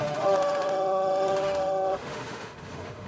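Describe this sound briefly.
A man's voice holding one long sung note with a wavering pitch.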